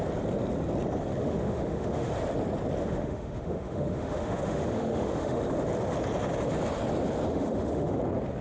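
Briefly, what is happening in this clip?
Strong wind buffeting the microphone in gusts, easing briefly a few times, with waves washing against the rocky shore underneath.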